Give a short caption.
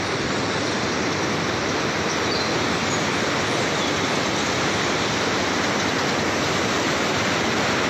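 Steady rush of a river's flowing water, growing gradually louder, with a few faint, short bird chirps now and then.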